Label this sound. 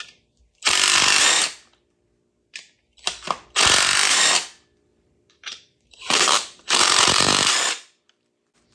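power wrench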